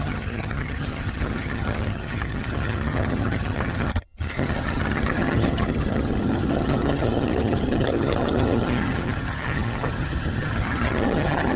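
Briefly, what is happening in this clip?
Mountain-bike riding noise: wind buffeting the microphone and tyres crackling and rattling over a dirt trail.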